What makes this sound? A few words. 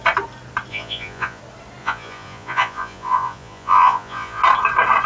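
greasing tin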